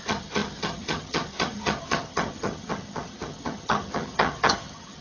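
Rapid, evenly spaced clicking, about four or five clicks a second, with a few louder clicks near the end before it stops.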